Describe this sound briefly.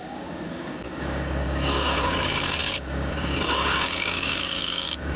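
Half-inch spindle gouge cutting across the face of an olive ash blank spinning on a wood lathe, truing up the face: a rasping hiss of shavings over the lathe's steady hum.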